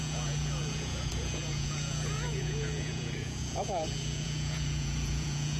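An engine idling steadily, a low even drone with no change in speed.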